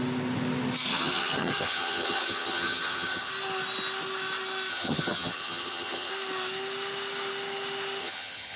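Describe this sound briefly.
Workshop power-tool sounds in several short edited clips.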